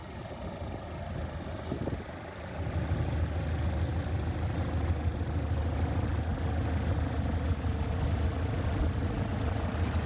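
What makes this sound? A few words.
light aircraft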